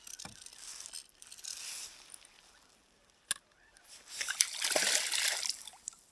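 A hooked whitefish thrashing at the surface near the boat: a burst of splashing about four seconds in, the loudest part. Before it there is soft water sloshing and a single sharp click.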